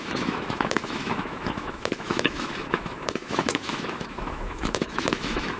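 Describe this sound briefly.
Fireworks display.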